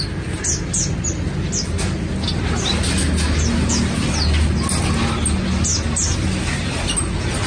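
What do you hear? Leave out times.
Small aviary finches chirping: many short, high cheeps that fall quickly in pitch, scattered irregularly throughout, over a low steady background rumble.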